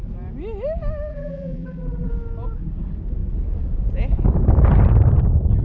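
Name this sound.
wind noise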